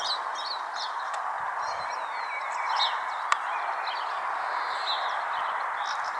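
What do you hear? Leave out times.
Small birds chirping and twittering over a steady rushing noise, with a few sharp clicks.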